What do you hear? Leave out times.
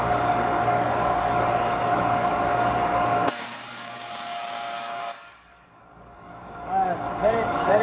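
Large Tesla coil firing its arcs onto a handheld external drive.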